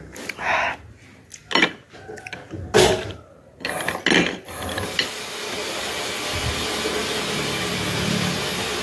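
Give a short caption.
Sharp clicks and clinks of steamed snail shells and dishware being handled on a plate, scattered irregularly.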